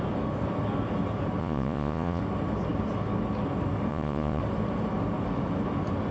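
Cabin noise of a Brødrene Aa 42 m high-speed catamaran ferry cruising at 41 knots: a loud, steady low drone of the engines mixed with the rush of the hull through the water.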